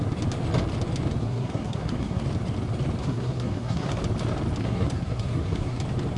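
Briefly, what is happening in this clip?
Small outboard motor running steadily on an aluminium jon boat, a low even drone.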